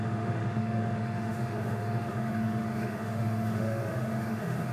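A steady machine hum, with the soft wet squish of a spoon stirring thick vegetable fritter batter in a stainless steel bowl and a couple of light clicks.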